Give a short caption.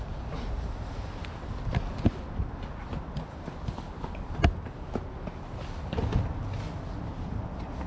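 Fabric and a backpack rustling and rubbing against the microphone as the camera is handled, over a low rumble. There are scattered sharp knocks.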